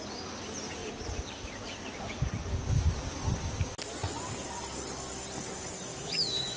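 Rural outdoor ambience: small birds chirping and whistling over a steady high insect trill, with scattered low rumbles. A sharp click about three and a half seconds in, after which the insect trill is steadier and stronger.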